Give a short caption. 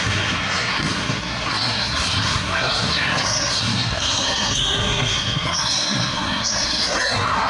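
Basketballs bouncing on a hardwood gym floor amid many overlapping, indistinct voices of players and spectators, throughout a large indoor gymnasium.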